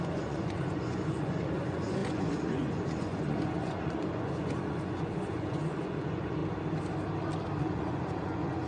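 Steady low background hum with faint, scattered soft rustles and ticks of baseball cards being handled and flipped through.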